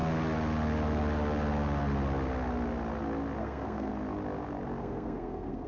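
Airboat's engine and open air propeller running loud at speed. Its pitch sinks gradually from about two and a half seconds in, and the sound cuts off suddenly at the end.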